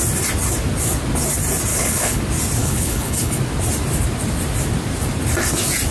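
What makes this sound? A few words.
tool scraping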